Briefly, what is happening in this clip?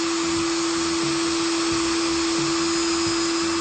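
Handheld electric drill running at constant speed, boring into an old battery.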